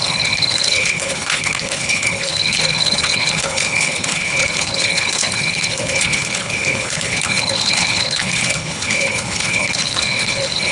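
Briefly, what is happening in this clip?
Wood fire crackling with scattered sharp pops, layered with a looped night chorus.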